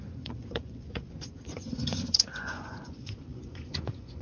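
Small clicks and rattles of hard plastic bonnet-latch parts being handled and pushed into place by hand, with one sharper click about two and a half seconds in.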